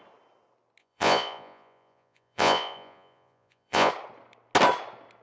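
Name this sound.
pistol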